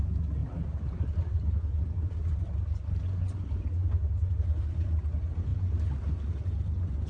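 Steady low rumble of a boat under way, with wind buffeting the microphone.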